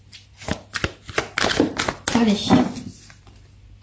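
A deck of cards handled in the hand as a card is drawn: several sharp clicks and snaps of card stock, mostly in the first half.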